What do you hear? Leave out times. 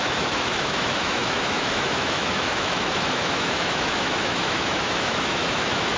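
Steady wind noise over the microphone of an action camera mounted outside under the wing of a Cessna 205 in flight: an even, unbroken rush of airflow with no distinct engine tone.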